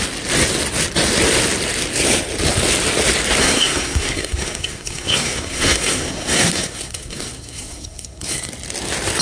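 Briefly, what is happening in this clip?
Thin plastic rubbish bags rustling and crinkling in irregular bursts as litter is handled and stuffed into them.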